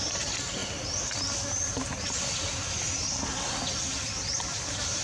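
Insects buzzing in a steady high drone that swells in short repeated sweeps, with a few faint clicks.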